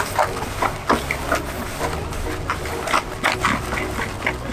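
Hands kneading and mixing damp feeder groundbait in a plastic bucket: irregular wet squelches and crackles, several a second, as the groundbait is worked with water during its second wetting.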